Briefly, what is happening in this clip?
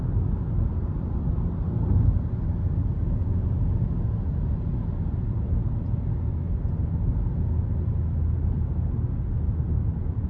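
Inside the cabin of a 2023 Mitsubishi Xpander cruising on a highway: steady, mostly low-pitched tyre and road noise with the four-cylinder engine running underneath.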